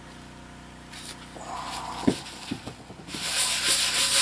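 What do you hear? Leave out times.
Paper towel rubbed hard over a cast iron frying pan, wiping off loosened rust.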